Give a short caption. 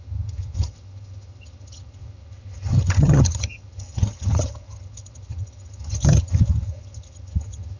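Wing flutters of small birds (great tits and Eurasian bullfinches) landing and taking off close to the microphone.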